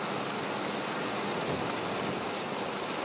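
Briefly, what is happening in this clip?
Steady road and tyre noise heard from inside a car at expressway speed on a soaked road.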